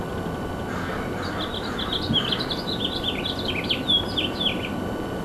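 A wren singing: a rapid jumble of high notes, rising and falling, starting about one and a half seconds in and lasting about three and a half seconds.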